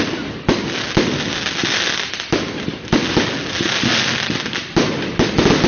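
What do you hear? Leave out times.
Fireworks display.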